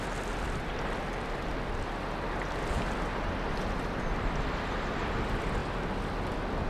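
Oil/chemical tanker passing close by: a steady low rumble with the rushing wash of its bow wave.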